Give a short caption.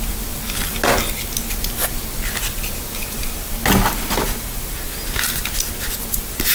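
Handling noise from a thick leather hatchet sheath as the hatchet is drawn out and the sheath is turned over in the hands: leather rubbing, with a few sharp clicks and knocks.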